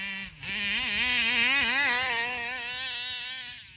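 Small two-stroke engine of a gas 1/5-scale RC car running. Its pitch holds steady at first, then wavers quickly up and down as the throttle is worked, and it fades away near the end.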